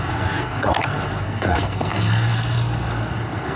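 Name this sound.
hum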